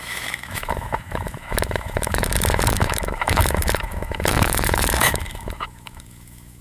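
Snow-laden tree branches brushing and scraping against the microphone, with a dense crackling of twigs and snow that builds and is heaviest near the middle before dying away about six seconds in.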